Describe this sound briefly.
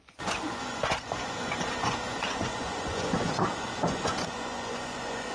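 Electric hydraulic log splitter running steadily, its motor and pump humming, while several sharp cracks of wood sound as the wedge forces into a short pine log.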